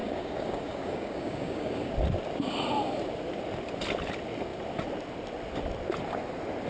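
Steady low rush of river water at the bank, with a few soft knocks and clicks from the inflatable pontoon boat's frame and gear as it is boarded.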